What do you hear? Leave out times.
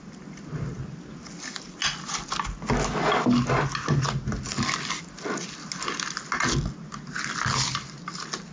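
Hands working slime.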